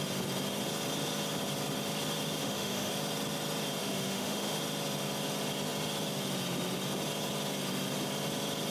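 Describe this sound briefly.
MerCruiser 350 MAG MPI V8 inboard boat engine running steadily under way, heard close up in the engine compartment. Its pitch holds steady.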